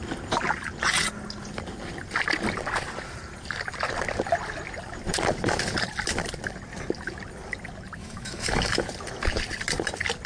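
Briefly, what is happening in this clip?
Water sloshing and gurgling close to the microphone as a spearfisher moves through a river, broken by many irregular sharp knocks and clicks.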